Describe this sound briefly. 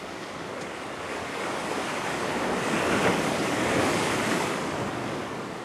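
Ocean surf washing against the jetty's boulders.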